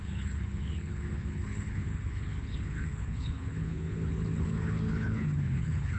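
Outdoor field ambience: birds calling, with short chirps scattered through, over a steady low rumble. A low droning hum swells through the second half and drops in pitch near the end.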